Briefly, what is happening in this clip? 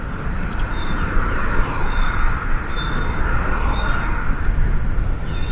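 Mountain bike riding on a paved road heard from a handlebar-level camera: steady wind and tyre noise.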